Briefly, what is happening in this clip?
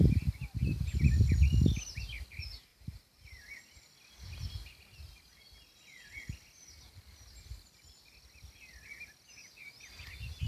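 Birds calling repeatedly in short high chirps and sweeping notes. Wind buffets the microphone in several low gusts.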